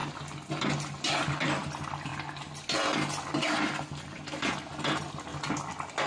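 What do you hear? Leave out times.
Metal spoon stirring chickpea curry in a non-stick pan, scraping and clinking against the pan in irregular strokes.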